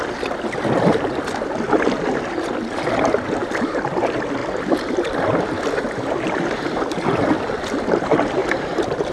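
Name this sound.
kayak paddling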